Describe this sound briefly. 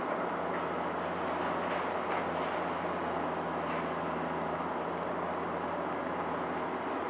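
Diesel construction machinery running steadily at a street worksite, a low engine hum over a constant wash of machine and traffic noise, with a few sharp clanks scattered through the first two-thirds.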